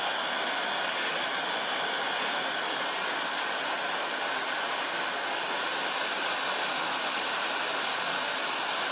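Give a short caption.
Hot air rework gun blowing steadily over a surface-mount chip: a constant rush of air with a faint fan whine in it. It is heating the chip from above to reflow the solder under its thermal pad.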